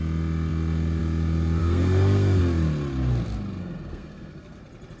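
Tohatsu 6 hp Sail Pro four-stroke outboard running steadily, revving up briefly about one and a half seconds in, then its pitch drops and it winds down and stops about three and a half seconds in.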